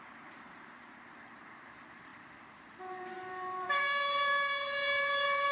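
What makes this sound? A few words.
train horn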